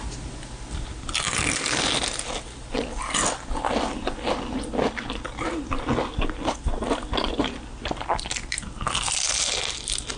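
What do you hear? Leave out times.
Biting and chewing Portuguese egg tarts (nata), their flaky pastry shells crunching in a steady run of small crackles.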